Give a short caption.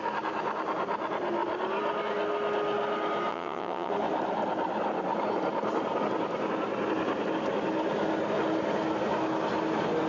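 Gauge 1 model trains running on the layout: a steady mechanical running noise from their motors and their wheels on the track.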